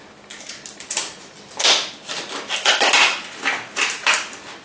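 A small plastic drill-bit case and its packaging being handled as a bit is taken out: irregular sharp clicks and crinkling rustles, the loudest about two and three seconds in.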